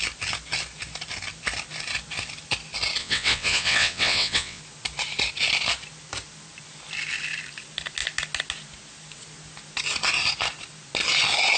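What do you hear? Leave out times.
Pressed powder eyeshadow being crushed and scraped in its palette with the tip of a dotting tool.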